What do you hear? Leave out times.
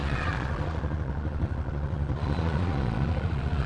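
Motorbike engine running steadily while being ridden, a low even rumble.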